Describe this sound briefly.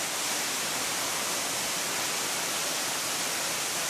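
Steady hiss of falling water, even and unbroken throughout, with no splashes or calls standing out.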